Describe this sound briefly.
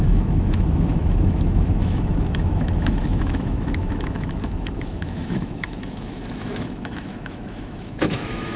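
Road noise inside a slow-moving car: the tyres rumble over an old brick street, with many small rattles and clicks from the bumpy surface.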